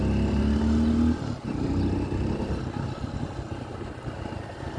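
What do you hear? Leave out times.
Honda XR150L motorcycle's single-cylinder engine pulling the bike along.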